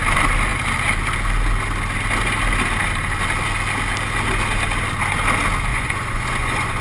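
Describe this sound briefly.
Snowmobile engine running steadily as the sled rides over packed snow.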